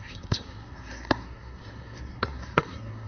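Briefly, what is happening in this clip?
Pickleball rally.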